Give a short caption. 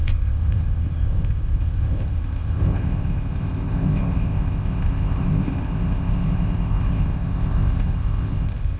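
Volvo 245's carbureted B23A 2.3-litre four-cylinder engine running steadily with a strong low hum.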